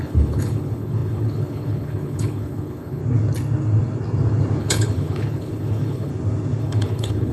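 A person eating sotanghon glass noodles: wet chewing and mouth sounds with a few short sharp clicks scattered through, over a steady low hum.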